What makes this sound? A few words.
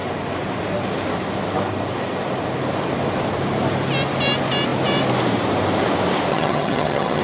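horn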